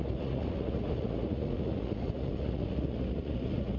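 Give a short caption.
Dirt bike engine running while riding a gravel trail, its pitch rising and falling as the throttle is opened and closed, with steady wind rush over the microphone.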